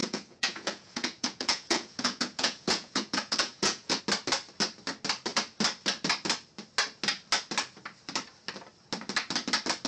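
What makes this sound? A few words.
hockey puck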